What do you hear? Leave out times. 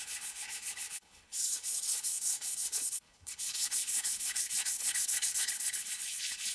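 Hand-sanding a wooden box's edge with a small piece of fine-grit sandpaper: quick back-and-forth scratchy strokes in three runs, with brief pauses between them.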